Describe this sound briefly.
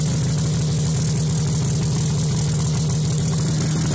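Vintage Scorpion Lil Whip snowmobile's small two-stroke engine idling steadily.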